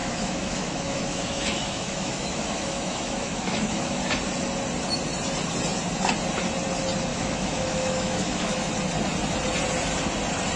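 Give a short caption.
Passenger train rolling slowly, a steady rumble with a few faint clicks and a thin steady whine.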